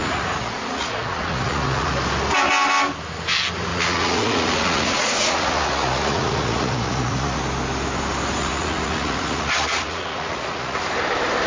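Loud Scania V8 truck engines with open exhaust pipes running as the trucks drive past. A short truck horn blast sounds about two and a half seconds in.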